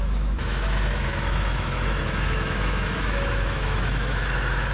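Shikara canal boat's motor running steadily under way. The sound turns brighter and hissier just over half a second in.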